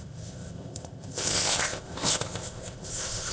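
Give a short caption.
A knife blade slitting packing tape and cardboard on a shipping box, with the box rubbed and handled: scratchy rasping and tearing in uneven stretches.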